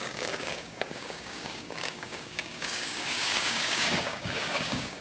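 Fabric rustling and scraping against a tile floor as a cat scrambles about inside a cloth sleeve, with a few light clicks.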